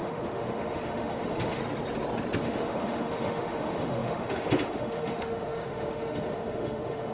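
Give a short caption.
Scania K320IA bus running in traffic, heard from the driver's cab: a steady engine and road noise with rattles.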